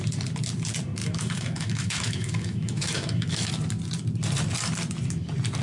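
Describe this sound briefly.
Plastic wrapper of a trading-card fat pack crinkling in quick, irregular crackles as it is handled and opened by hand.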